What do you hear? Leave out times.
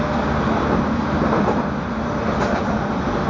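Running noise inside a JR East 209-500 series commuter train's motor car: a steady rumble of wheels on rail with the level hum of its GTO-VVVF traction motors.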